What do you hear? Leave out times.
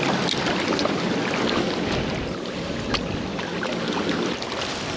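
Strong wind buffeting the microphone over choppy water lapping against a rocky bank.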